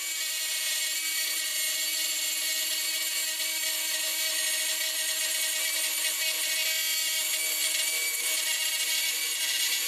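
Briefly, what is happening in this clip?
Festool TS 75 track saw ripping a black walnut slab lengthwise along its guide rail, a steady high whine of motor and blade in the wood.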